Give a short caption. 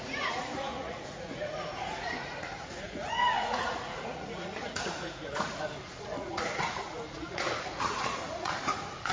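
Pickleball paddles striking a plastic ball: sharp, irregular pops throughout, in a large hard-walled indoor court hall. Indistinct players' voices carry underneath.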